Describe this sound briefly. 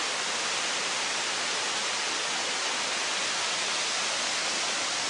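Waterfall.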